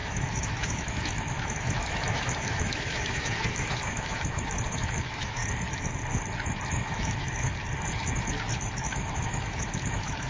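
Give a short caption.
Passenger train coaches running at speed on the rails, heard from an open doorway: a steady rumble and rush of noise with many short rattles and clicks.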